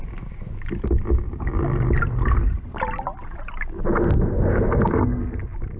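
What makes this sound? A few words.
underwater noise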